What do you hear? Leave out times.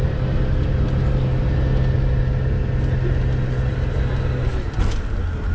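Cabin noise inside a moving intercity coach bus: the engine's steady low hum with road rumble.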